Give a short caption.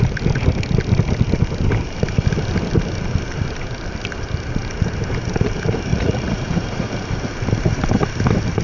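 Wind buffeting the microphone as a steady low rumble.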